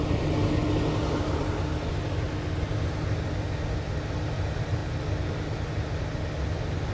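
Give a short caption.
Lincoln 1116 conveyor pizza ovens running while heating up: a steady low mechanical hum from the oven blowers and conveyor drive, growing gradually louder.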